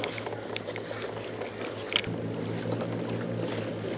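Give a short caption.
Steady low hum of a boat engine over choppy harbour water.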